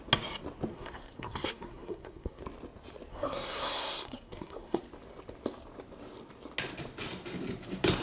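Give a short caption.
Close-up eating sounds: crunchy bites into a fried keropok cracker and chewing, with instant noodles slurped in from chopsticks. Sharp crunches come again and again, with a couple of longer slurping sounds.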